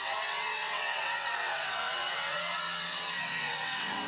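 Angle grinder with a cut-off disc cutting through the sheet-metal roof of a truck cab. Its motor whine slowly dips and rises in pitch as the cut goes on.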